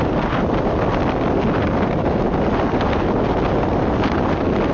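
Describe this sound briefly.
Steady wind rushing over the microphone of an action camera moving at freeway speed, mixed with tyre and road noise. It is a loud, even rush with no change.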